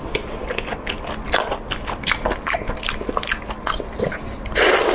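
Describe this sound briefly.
Close-miked eating of soy-marinated shrimp: biting, crunching and chewing, with shells cracking. Sharp clicks run throughout, broken by several louder bursts.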